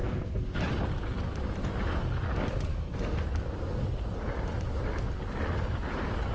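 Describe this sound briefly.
Mountain bike ridden down a rough grass and dirt track: tyres rolling and the bike rattling and knocking over bumps, under a steady rumble of wind buffeting the microphone.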